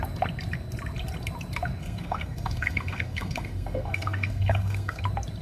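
Water dripping in quick, irregular drops, with small rising plinks, over a low steady hum that is strongest in the second half.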